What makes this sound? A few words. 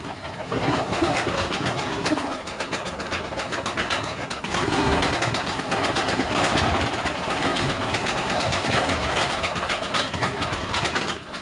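pigeon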